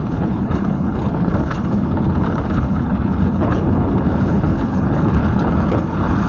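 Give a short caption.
Steady low rumble of tyre and wind noise inside a velomobile's shell while riding on asphalt.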